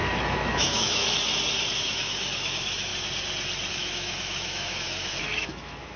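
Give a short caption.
Foley Belsaw circle sawmill running with a steady mechanical clatter.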